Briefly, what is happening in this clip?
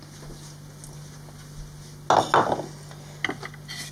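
Kitchen knife chopping olives on a wooden cutting board: irregular, sharp knocks of the blade on the wood in uneven runs, the loudest run late on. A steady low hum runs underneath.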